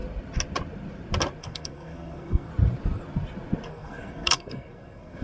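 Small plastic model-kit parts clicking and tapping against a desk as they are picked up and set down, in irregular scattered clicks with soft handling thumps; the sharpest click comes about four and a half seconds in.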